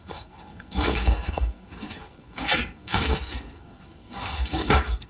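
Yarn and crocheted fabric rustling and rubbing as double crochet stitches are worked with a hook, in several short bursts about a second apart.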